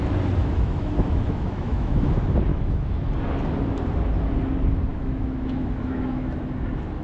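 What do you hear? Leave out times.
City street traffic: a steady rumble of cars on the road.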